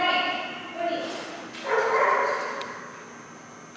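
A dog giving three drawn-out, high-pitched calls, the last about a second long.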